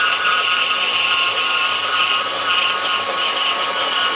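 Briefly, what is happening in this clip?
Hercules 20V cordless brushless deep-cut band saw running and sawing through 4.5-inch steel pipe with a quarter-inch wall, a steady whine with the blade grinding through the metal.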